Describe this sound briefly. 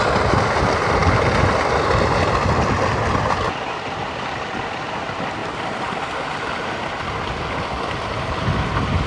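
Water from an irrigation pump's outlet pipe gushing into a concrete tank and spilling over its lip: a loud, even rush.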